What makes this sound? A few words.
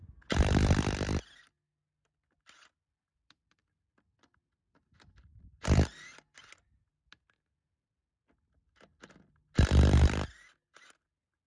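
impact wrench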